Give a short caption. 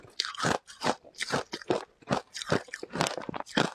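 Matcha-dusted shaved ice being bitten and chewed close to a lapel microphone: a steady run of sharp crunches, with a few denser, thicker stretches of crunching.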